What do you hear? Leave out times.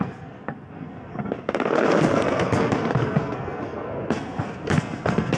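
Fireworks display: aerial shells bursting in a rapid, irregular series of bangs.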